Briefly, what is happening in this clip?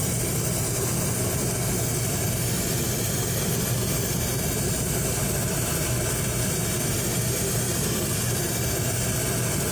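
Gas torch flame hissing steadily while heating a seized bolt red hot so it can be worked loose.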